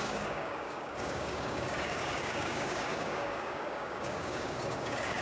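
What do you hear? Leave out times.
An engine runs steadily as a narrow-gauge locomotive is moved slowly along the workshop track.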